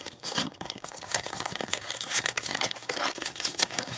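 Packaging of a Pokémon trading-card poster collection box being torn open by hand: a steady run of crinkling and tearing crackles.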